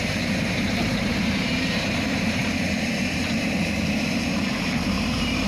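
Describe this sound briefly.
Diesel engines of earthmoving machines, a JCB backhoe loader and a crawler excavator, running under load with a steady hum.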